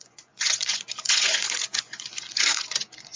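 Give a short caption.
A foil 2020 Donruss Football trading-card pack being torn open and crumpled by hand.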